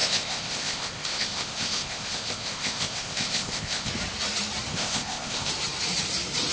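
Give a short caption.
Steady, hissing noise of factory machinery running.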